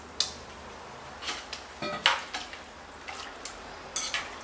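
Chopsticks stirring chicken wings in a pot of hot water, clinking and knocking irregularly against the metal pot and a stainless steel bowl. The loudest clink, about two seconds in, rings briefly.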